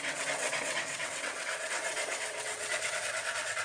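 Wax crayon rubbed lightly across paper in quick, even back-and-forth strokes, a faint dry scratching as a drawing is coloured in.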